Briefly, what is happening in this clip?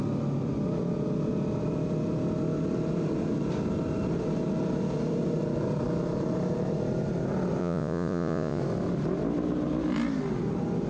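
Honda CBR250RR parallel-twin motorcycle engine running under way, its pitch rising and falling with throttle and gear changes, over a heavy low rumble of wind noise.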